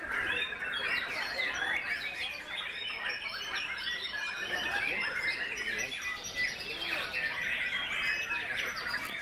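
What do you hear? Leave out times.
White-rumped shamas singing without a break: a dense, overlapping stream of fast whistles, trills and harsh notes from several caged contest birds at once, the nearest bird among them.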